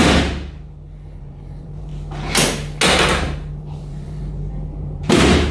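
Sharp clacks from a chiropractic drop table as the chiropractor thrusts on the lower back and pelvis: four knocks, a loud one just after the start, a lighter pair around two to two and a half seconds in, and another loud one near the end.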